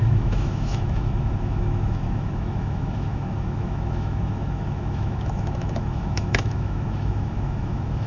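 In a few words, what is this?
keyboard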